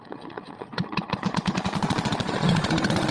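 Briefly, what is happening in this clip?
Lister-type single-cylinder diesel pump engine starting.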